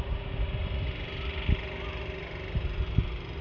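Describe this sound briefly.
A steady engine hum over a dense low rumble.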